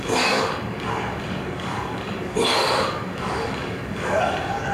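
A lifter's sharp, forceful exhalations, three in a row about two and a half seconds apart, with each rep of a shoulder exercise.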